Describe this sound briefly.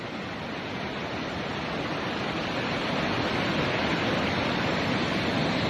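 Waterfall and rocky mountain stream rushing, a steady sound of falling white water.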